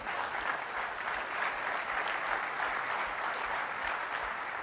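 Large audience applauding, thinning out near the end.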